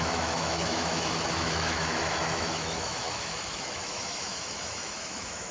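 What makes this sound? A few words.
turboprop airliner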